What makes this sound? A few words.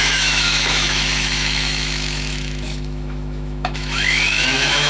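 rotary tool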